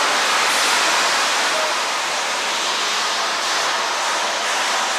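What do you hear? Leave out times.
Loud, steady din of sawmill machinery running, an even hiss-like noise with no distinct knocks or rhythm.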